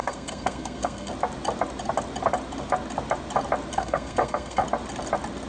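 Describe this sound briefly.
Metal wire whisk beating instant pudding mix into milk in a glass bowl, its wires clicking rapidly against the glass.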